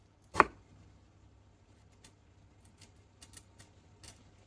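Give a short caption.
Okra pods being rolled and rubbed back and forth under the palms on a wooden cutting board.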